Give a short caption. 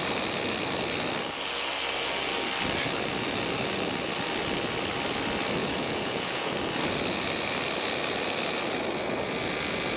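Paramotor engine and propeller running steadily in flight, shortly after takeoff.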